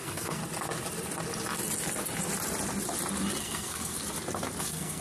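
Footsteps crunching on loose gravel: a few irregular short crunches over a steady outdoor background hiss.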